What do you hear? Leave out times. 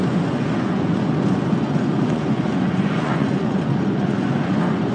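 Steady road and engine noise inside the cabin of a VW T5 Transporter van on the move.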